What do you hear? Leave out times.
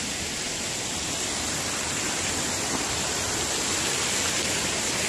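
Flowing water of a spring-fed stream, a steady rushing sound.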